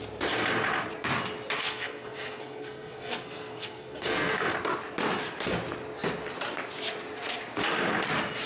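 A basketball banging off a wall-mounted hoop's backboard and rim three times, each hit rattling for about half a second. Lighter thuds of the ball bouncing on concrete fall between the hits.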